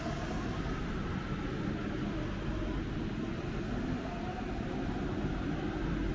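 Alstom MP-05 rubber-tyred metro train running, a steady loud rumble with an electric motor whine that rises in pitch.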